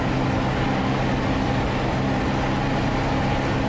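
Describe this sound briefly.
Ski-Doo snowmobile engine running steadily under way across snow, holding an even pitch, with a steady rushing noise underneath.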